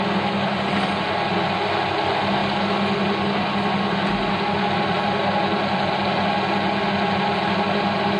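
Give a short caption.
Milling machine running with a dovetail cutter taking a light cut across the teeth of a ratchet wheel, coolant spraying; a steady machine hum with no breaks.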